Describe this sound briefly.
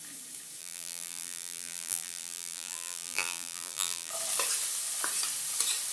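Finely chopped garlic sizzling in hot oil in a nonstick pan, with a few light clicks of the spoon against the pan.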